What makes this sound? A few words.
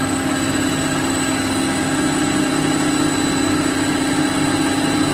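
motor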